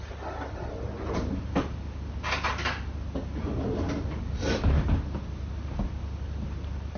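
Kitchen handling clatter: a few light clicks, a short rattle, then one sharp knock about five seconds in, the loudest sound, over a steady low hum.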